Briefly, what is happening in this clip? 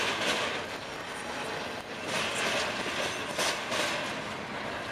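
Double-stack container freight train rolling past close by, its wheels running over the rail with a few sharp clunks.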